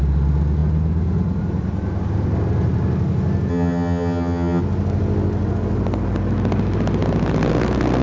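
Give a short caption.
Floatplane's propeller engine heard from inside the cockpit, running steadily with a low, even drone.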